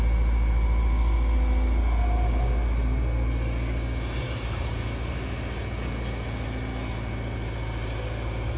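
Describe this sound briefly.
Diesel engine of a Sumitomo SH long-reach excavator running under hydraulic load while it digs mud from the riverbed.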